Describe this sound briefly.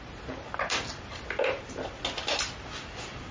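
Plastic water bottle being handled while someone drinks from it: scattered soft crinkles and clicks.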